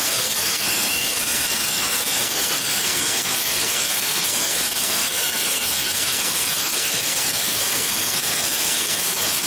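Student-built rocket engine firing on a static test stand: a loud, steady rushing noise of exhaust that stops near the end.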